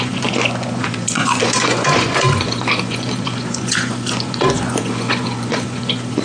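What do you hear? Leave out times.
Close-up chewing and biting of fried catfish in crisp breading: scattered crunches, crackles and wet mouth clicks.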